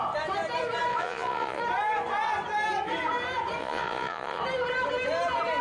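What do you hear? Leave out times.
Crowd of many voices talking and shouting at once, loud and continuous.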